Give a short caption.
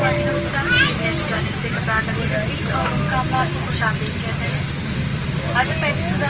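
Steady low hum inside a parked Boeing 737-800 cabin, the aircraft's air supply running, with indistinct chatter of passengers settling in.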